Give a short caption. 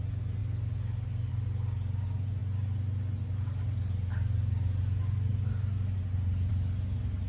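Steady low background rumble that swells and eases a little in level.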